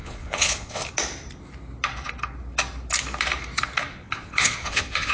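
Small socket ratchet clicking in short, uneven runs as its handle is swung back and forth, tightening the screws of a motorcycle air cleaner onto its backing plate.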